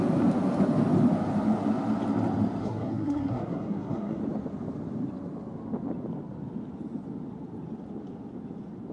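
Two-car Tatra tram rolling past on street track, loudest at the start and fading steadily as it moves away. A single short knock comes about six seconds in.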